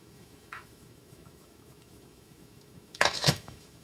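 Mostly quiet, with a faint tick under a second in, then two sharp knocks of billiard balls about a quarter of a second apart near the end.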